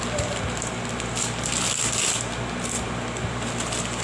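Packaging and small plastic pieces being handled: a low thump at the start, scattered small clicks and taps, and a louder rustle about two seconds in.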